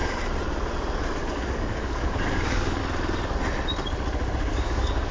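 Motorcycle running, recorded by a GoPro on the bike with a steady, heavy low wind rumble over the microphone.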